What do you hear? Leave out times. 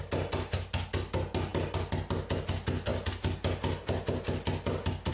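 Hazelnuts in a plastic bag being pounded with a drinking glass on a stone countertop to crush them into coarse pieces.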